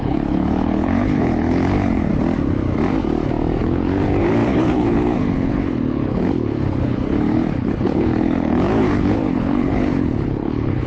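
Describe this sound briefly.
Yamaha YZ450FX's 450 cc single-cylinder four-stroke engine running while the bike rides on, its revs rising and falling continuously under the throttle.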